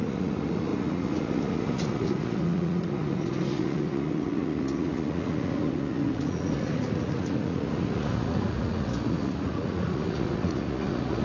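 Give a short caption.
Airport apron bus running and driving, heard from inside its cabin: a steady engine drone whose pitch rises and falls slowly as the bus speeds up and slows on the apron roads.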